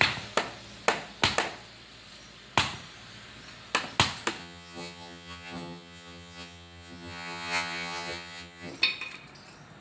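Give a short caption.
Hammer blows on timber, a long run of sharp, irregular knocks.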